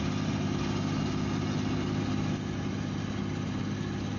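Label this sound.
boat engine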